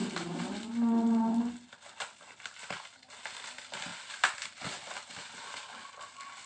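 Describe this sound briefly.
Plastic parcel wrapping and packing tape crinkling and tearing as a package is unwrapped.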